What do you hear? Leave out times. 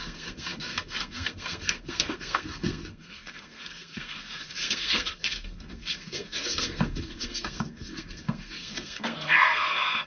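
Copper water pipe being hand-sanded, with quick back-and-forth rubbing strokes that clean the pipe end so the compression fitting seals without leaking.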